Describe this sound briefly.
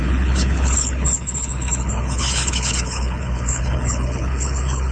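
Heavy earthmoving machine's diesel engine running steadily with a deep drone that rises and falls a little in pitch as it works, with light rattling over it.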